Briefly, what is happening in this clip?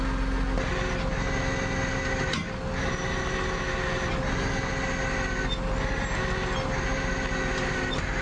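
Dodge tow truck's engine running steadily.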